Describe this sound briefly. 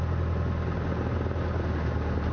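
Cessna 152's four-cylinder Lycoming O-235 engine running at low taxi power, heard from inside the cabin as a steady low drone.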